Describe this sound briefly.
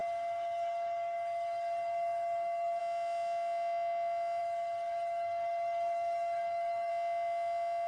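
GCS Model 3 outdoor warning siren winding up.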